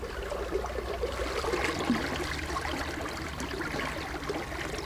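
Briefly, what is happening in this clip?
Shallow, fast-flowing stream water running steadily over its bed.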